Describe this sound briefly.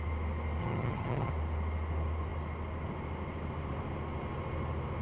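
The diesel engines of a KiHa 187 series railcar run under power, heard from inside the passenger car as a deep, steady drone over track rumble.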